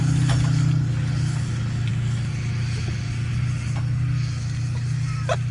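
A Toyota Land Cruiser's engine runs steadily under load as the SUV drags a disc harrow through ploughed soil, making a low, even drone. A couple of short higher-pitched sounds come near the end.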